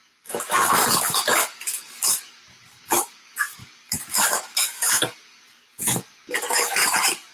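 Cardboard trading-card hobby box and its wrapped card packs being handled: packs pulled out of the box one after another, in a run of irregular rustles, scrapes and a few sharp clicks.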